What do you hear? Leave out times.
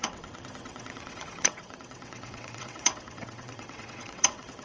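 Tinplate Doll toy blacksmith driven by belt from a Doll 304/2 toy steam engine.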